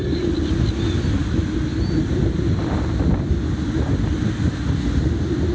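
Wind buffeting the microphone in a steady rumble, with surf breaking on the beach underneath.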